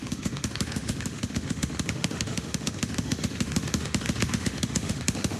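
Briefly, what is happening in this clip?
Fireworks going off: ground-launched shots and crackling bursts overhead.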